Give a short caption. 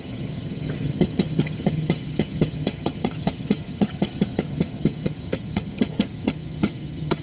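Quail pecking grain off a cardboard floor.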